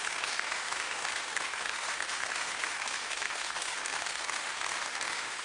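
Audience applause: a seated theatre crowd clapping steadily, easing off slightly near the end.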